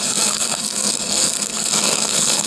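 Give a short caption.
Steady crackling hiss, like static, strongest in the high range, with a faint steady hum underneath.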